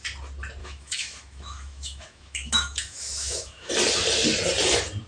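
Eating at the table: spoons and chopsticks clicking against ceramic bowls, and about four seconds in a loud slurp of soup and rice cake lasting about a second.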